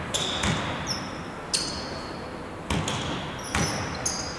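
A basketball bouncing on a hardwood court, several sharp bounces roughly a second apart, each ringing briefly in the hall. Brief high sneaker squeaks on the floor come between them.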